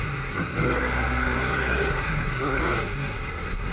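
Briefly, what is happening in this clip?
Can-Am race quad's engine revving hard at racing speed.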